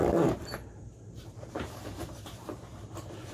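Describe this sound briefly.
A padded nylon antenna carry bag being handled and closed with its zipper: rustling, soft knocks and clicks. Several short voice-like bursts break in.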